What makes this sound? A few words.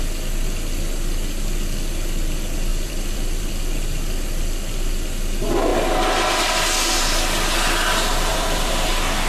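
toilet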